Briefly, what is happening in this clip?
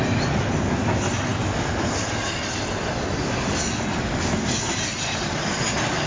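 Double-stack intermodal container train passing close by: a steady loud rumble and clatter of steel wheels on rail, with high thin wheel squeals.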